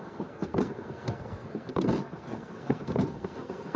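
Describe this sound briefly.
Plastic summer-toboggan sled running down a concrete trough track.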